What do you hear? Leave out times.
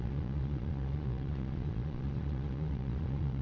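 Steady low rumble with a lighter hiss in the cockpit of a parked Airbus A320 before engine start: the air-conditioning and APU running. A few faint clicks come through it.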